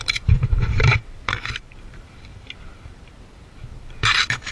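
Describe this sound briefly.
Tree-climbing gear clinking and jangling, metal hardware on the rope and harness, with gloves and rope scraping on silver birch bark and twigs brushing past, in many irregular clicks and scrapes as the climber moves in the tree.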